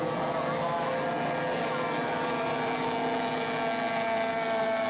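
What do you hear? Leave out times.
Several J-class racing hydroplanes' small two-stroke outboard engines running at racing speed together, a steady high buzz whose pitches drift slowly down as the boats pass.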